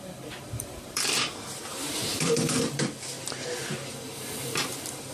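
Small metal hand tools clinking and clattering on a workbench: a short clatter about a second in, a quick run of clicks and rattles around two and a half seconds in, and one click near the end, as tweezers and a metal board holder are handled.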